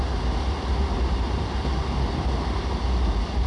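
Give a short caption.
JR East E233-7000 series electric train heard from inside a passenger car while running steadily between stations: a continuous deep rumble of wheels on rail and car-body noise, with a faint steady whine above it.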